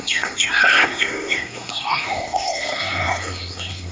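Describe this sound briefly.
Birds chirping and calling in the open countryside.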